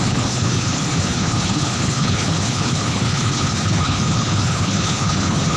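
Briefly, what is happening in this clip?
Corn milling machinery running steadily: a constant engine drone with a thin steady whine over it.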